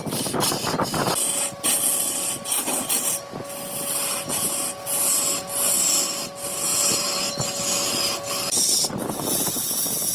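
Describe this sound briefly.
Wood lathe running with a steady motor whine while a tool or abrasive hisses and scrapes against the spinning wood.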